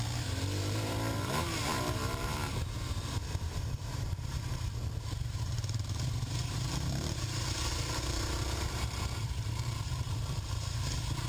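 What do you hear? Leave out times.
Dirt bike engine running under load while riding.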